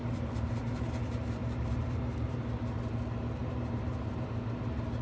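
Steady low hum of a running appliance, unchanging throughout.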